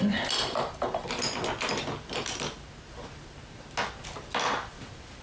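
Irregular light clicks and knocks of small hard objects being handled, several in the first two and a half seconds, then two sharper ones about four and four and a half seconds in.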